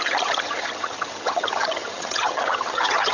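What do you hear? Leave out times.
Kayak paddle strokes: the blades dipping into and lifting out of the water.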